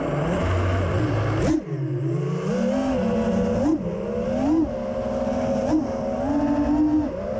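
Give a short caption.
5-inch FPV quadcopter's T-motor Velox 2207.5 2550kv brushless motors spinning Gemfan Hurricane 5143 props, whining loudly on board with the pitch swooping up and down again and again as the throttle is worked in flight.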